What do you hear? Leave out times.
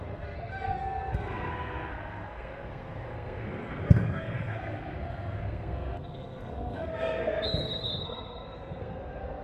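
Football being kicked on artificial turf in a large indoor hall: a scattering of sharp ball strikes, with players' shouts and calls echoing around them.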